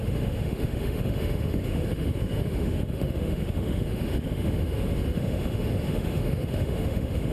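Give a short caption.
A 1982 Tomos A3MS moped's small two-stroke engine running at riding speed under heavy wind buffeting on the mount.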